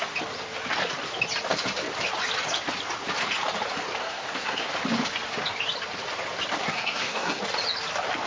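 Arrastra ore mill running: heavy drag stones scraping and grinding through wet ore slurry as the steel sweep arms turn, with chains clinking and rattling. A steady drone from its diesel motor and gearbox drive runs underneath.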